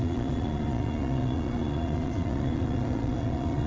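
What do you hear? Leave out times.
Mi-8MTV-1 helicopter's twin turboshaft engines and rotor running, heard from inside the cabin: a loud, steady drone with a low hum and a high turbine whine.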